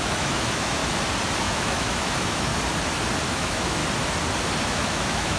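Fast-flowing river water rushing toward a waterfall: a steady, even rush of water.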